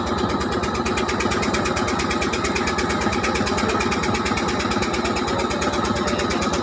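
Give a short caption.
Motor ferry boat's engine running steadily with a rapid, even chugging beat.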